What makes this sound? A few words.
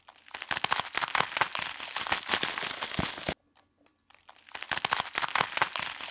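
toast crunching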